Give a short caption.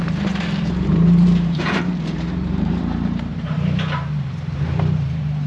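Ford Bronco engine running at low revs, its pitch rising and falling slightly as it crawls over snow-covered rocks, with a few short sharp knocks along the way.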